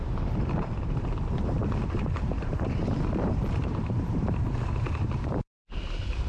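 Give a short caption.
Wind buffeting the microphone over the rumble and clatter of an electric mountain bike riding a rough trail, with many small knocks and rattles from the bike.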